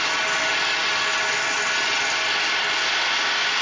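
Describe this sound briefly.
Pneumatic air hammer driving a tube-beading tool, hammering continuously to roll over the ends of steam locomotive boiler fire tubes against the tube sheet. The steel firebox around it rings loudly at several steady pitches over the rapid rattle of the hammer.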